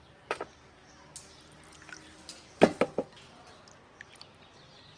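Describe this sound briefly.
Wet pieces of raw meat lifted dripping from a bowl of water and dropped one by one into an empty aluminium pot.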